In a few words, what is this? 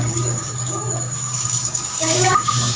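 liquid pouring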